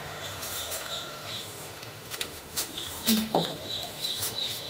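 A small bird chirping faintly, with a quick run of short high chirps at one pitch from about three seconds in, over a quiet background with a few soft clicks.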